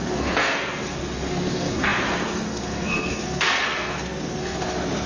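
Metalwork on steel panels from scaffolding: two sharp metal clanks, the first about half a second in and the second about three and a half seconds in, each ringing briefly. There is a softer burst of noise about two seconds in, and steady machinery noise underneath throughout.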